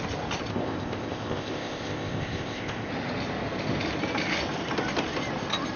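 Steady rushing wind noise across the microphone, with a few light clicks and knocks near the end.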